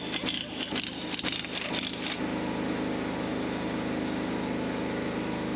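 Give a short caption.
Low vehicle-cabin rumble.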